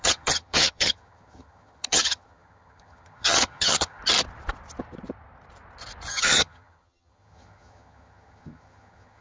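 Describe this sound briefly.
Cordless drill-driver driving screws into pine boards in a dozen or so short bursts, some in quick runs of two or three.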